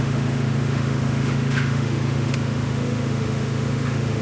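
A steady low engine hum, unchanging in pitch, with a few faint clicks over it.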